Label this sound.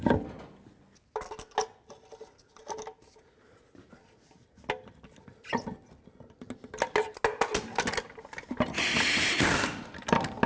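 power tool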